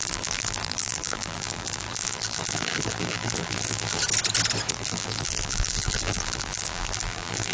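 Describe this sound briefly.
Male Oasis hummingbird in its shuttle display: singing and making buzzing sounds with its wings as it flies, heard as irregular runs of rapid, high, dry ticks over a low rumble.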